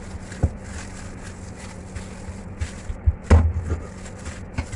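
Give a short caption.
Chinese cleaver chopping raw chicken on a thick round wooden chopping board: irregular hard knocks of the blade striking the board.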